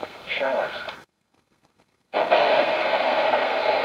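Capello NOAA weather radio speaker: a faint, distant broadcast voice, then the sound cuts out completely for about a second as the radio steps to another channel. A steady hiss of static follows on the new channel.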